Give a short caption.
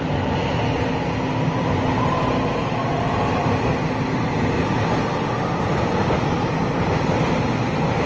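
Taiwan Railway EMU3000 twelve-car electric multiple unit pulling out and accelerating past: traction motor whine rising in pitch over a steady rumble of wheels on rail.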